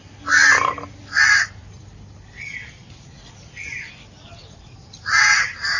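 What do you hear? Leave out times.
Crows cawing repeatedly.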